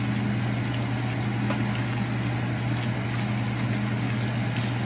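Bacon strips sizzling in a frying pan on high heat, over the steady hum of the range hood fan. A couple of light clicks come from forks against the pan.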